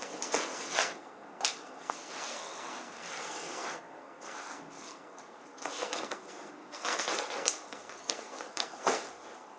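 Sand being pushed and packed into the gap between two nested terracotta pots with a stick and fingers: gritty scraping and crunching in irregular bursts, with a sharp click about one and a half seconds in.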